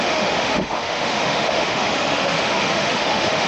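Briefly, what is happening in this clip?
Steady rushing noise of wind and water.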